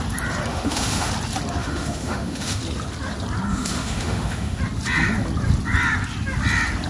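Crows cawing, with three calls in quick succession near the end, over a low steady rumble of wind and water.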